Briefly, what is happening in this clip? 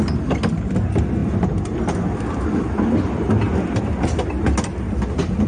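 Riding a moving narrow-gauge train: a steady low rumble of the carriage with irregular clicks and clacks as the wheels run over rail joints and points.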